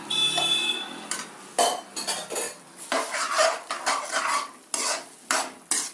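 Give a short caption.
Metal ladle scraping and clinking against a metal kadai as a wet tomato-onion gravy is stirred, in irregular strokes with short pauses.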